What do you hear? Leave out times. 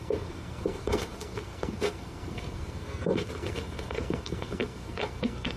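A cat batting and pawing at a fuzzy pom-pom toy inside an artificial-grass cat scratcher: irregular soft taps, scratches and rustles, with a few sharper knocks.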